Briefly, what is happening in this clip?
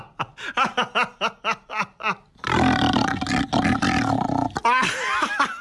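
A man laughing in a quick, pulsing run.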